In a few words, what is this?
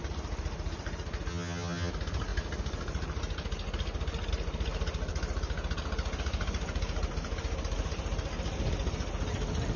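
tractor engine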